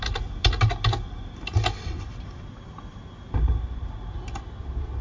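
Typing on a computer keyboard: a quick run of keystrokes in the first second or so and a couple more just before two seconds, then a dull thump about three and a half seconds in and a few faint scattered clicks.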